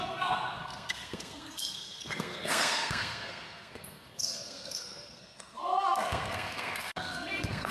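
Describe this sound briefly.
Basketball game sounds in an echoing gym: the ball bouncing on the hardwood floor with sharp knocks, sneakers squeaking in short squeals, and players calling out.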